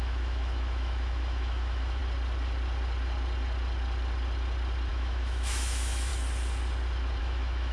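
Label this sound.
diesel truck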